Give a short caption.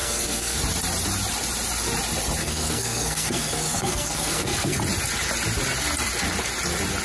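Onions and bell peppers frying in hot oil in a frying pan with a steady sizzle. A few short knocks and scrapes come as canned jack mackerel in tomato sauce is tipped into the pan and worked with a spoon.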